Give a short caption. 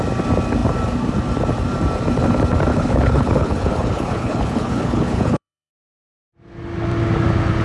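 ATV engine running while riding along a gravel road.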